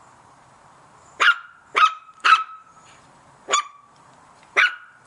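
Chihuahua puppies barking at a cat: five short, high-pitched barks starting about a second in, three in quick succession and then two more about a second apart.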